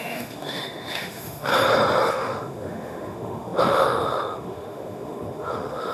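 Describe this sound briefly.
A person breathing heavily close to the microphone.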